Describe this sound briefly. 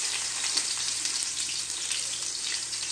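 Sliced onions sizzling in hot oil in a stainless steel frying pan, with the clicks and scrapes of a wooden spoon stirring them.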